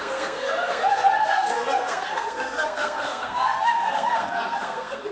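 Audience laughing, many voices overlapping in a sustained wave of laughter.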